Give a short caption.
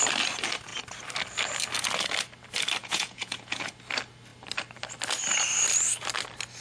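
Plastic and die-cast toy trains clattering on plastic toy track as they are pushed, lifted and set down by hand: a busy run of small clicks and knocks, with a couple of longer stretches of rolling and scraping.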